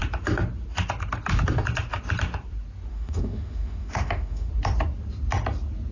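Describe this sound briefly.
Typing on a Keydous NJ80 mechanical keyboard with lubed and filmed JWK Tactile T1 switches and PBT XDA keycaps, mounted on its brass plate: fast flurries of keystroke clacks alternating with slower single strokes.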